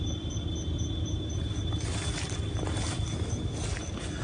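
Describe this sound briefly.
Insects calling.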